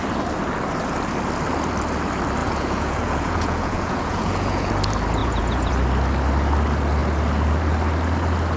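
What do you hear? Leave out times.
Steady rush of flowing river water.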